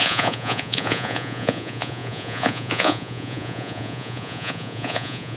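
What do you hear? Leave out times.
A foil Pokémon card booster pack being torn open and its cards handled: faint crinkling with a scatter of short, sharp clicks and snaps.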